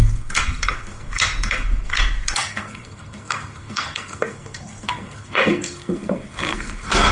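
Irregular clinks and knocks of tools and metal parts being handled during engine reassembly, with a low thud under the first few and the loudest knock about six and a half seconds in.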